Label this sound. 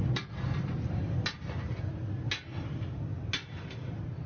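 spatula on griddle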